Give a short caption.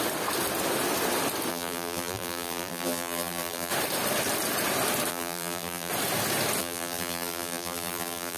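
Heavy tropical rain pouring steadily onto fish ponds and broad banana leaves.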